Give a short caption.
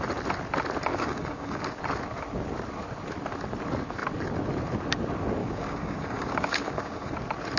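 Giant Talon 3 hardtail mountain bike riding over a dirt trail: steady tyre and wind noise with frequent sharp clicks and rattles from the bike.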